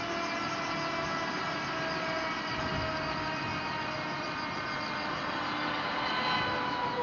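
Eurocopter AS365 Dauphin helicopter running on the ground with its main rotor turning. Its twin turbine engines give a steady whine that slowly falls in pitch.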